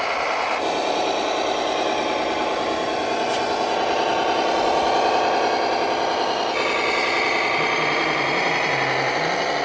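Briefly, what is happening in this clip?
Radio-controlled model tractor running while towing a dump trailer over dirt: a steady mechanical drone made of several tones, whose pitch shifts abruptly a few times.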